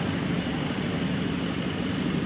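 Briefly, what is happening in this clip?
Motorbikes passing on a road.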